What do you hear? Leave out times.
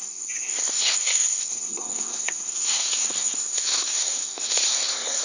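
A steady high-pitched insect drone over irregular footsteps crunching and rustling through dry leaf litter and undergrowth.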